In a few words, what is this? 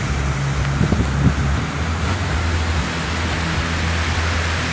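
stream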